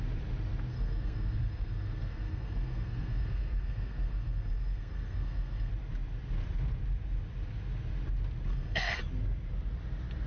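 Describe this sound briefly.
Steady low rumble of a car driving along a busy road, heard from inside the cabin.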